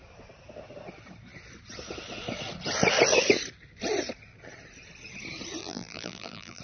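Traxxas Bandit RC car's brushless electric motor running under throttle, its paddle tires churning through wet snow. There is a loud burst of throttle about three seconds in and a shorter one just after, then steadier running at a moderate level.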